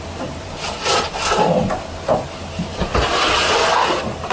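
A stiff wallpaper template being picked up and unrolled: paper rustling and sliding, with a low knock about three seconds in.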